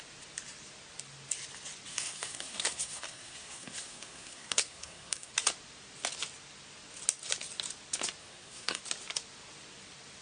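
Paper being handled and creased by fingers: irregular crisp clicks and light rustles as folds of a paper airplane are pressed and flexed, coming in small clusters, over a faint steady hiss.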